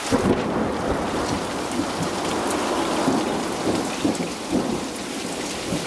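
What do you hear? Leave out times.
Heavy rain falling steadily, with long rolling rumbles of thunder.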